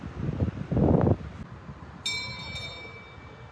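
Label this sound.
bell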